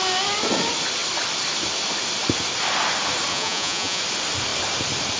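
Steady hiss of running water. A brief high call falls in pitch near the start, and a single sharp knock comes about halfway through.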